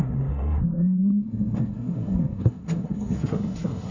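Front-loader garbage truck's engine and hydraulics working as its forks tip a dumpster over the hopper: the engine note rises about a second in and holds steady. A run of knocks and clatter follows as the trash falls into the hopper.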